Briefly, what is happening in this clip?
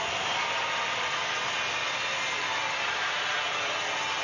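Northfield 27-inch band saw with a 1¼-inch hook-tooth blade running steadily while it resaws a pine board fed against its roller resaw attachment.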